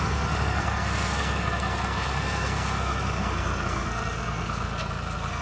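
Diesel farm tractor engines running steadily with a low, even rumble.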